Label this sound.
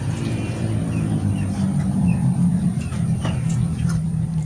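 vehicle engine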